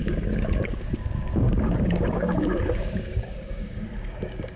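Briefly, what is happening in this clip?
Underwater bubbling and gurgling from a scuba diver's regulator as he breathes out.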